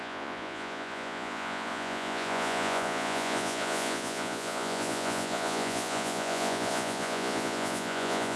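Keihan 3000-series electric train running close past at low speed, its wheels clattering over rail joints and points. The running noise grows louder about two and a half seconds in as the cars pass nearest and then holds steady.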